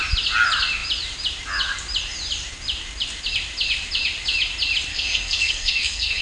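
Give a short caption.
Insects chirping in a fast, even, high-pitched pulse that runs on without a break.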